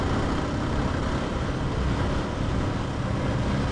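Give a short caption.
Motorcycle engines running steadily at low speed, a dense low rumble whose pitch shifts as the throttle changes.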